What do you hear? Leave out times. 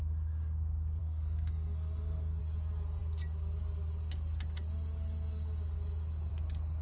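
Scattered light metallic clicks and ticks of a wrench working the screw of a bearing puller on a cast-iron drill-press hand wheel, over a steady low hum.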